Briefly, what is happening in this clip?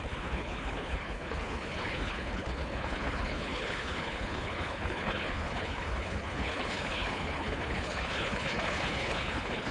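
HD300 hybrid diesel shunting locomotive moving slowly up to a tank wagon, a steady low running sound that grows gradually louder as it comes closer.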